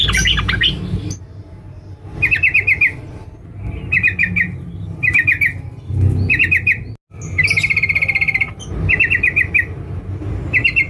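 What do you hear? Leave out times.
Female yellow-vented bulbul calling.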